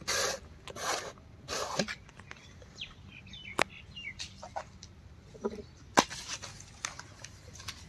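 A few short crunching rustles on dry leaf litter, then scattered light clicks and taps, with faint bird calls in the background.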